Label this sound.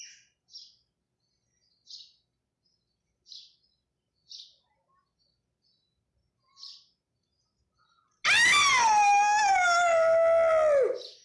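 human voice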